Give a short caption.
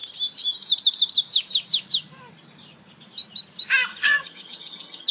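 A caged African citril finch × canary mule singing: long runs of fast trills and rapid twittering, broken by a few quick downward-sweeping whistles.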